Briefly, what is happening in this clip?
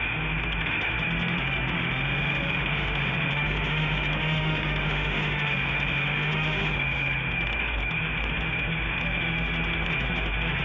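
Dirt-track sportsman race car's engine running hard, heard from inside the car.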